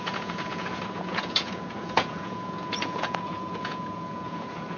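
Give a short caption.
The room sound of a ship's bridge: a steady low hum with a constant high thin tone over it, broken by irregular clicks and knocks.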